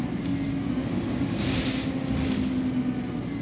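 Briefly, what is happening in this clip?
Alexander Dennis Enviro300 single-deck bus's diesel engine running under way, heard from inside the saloon.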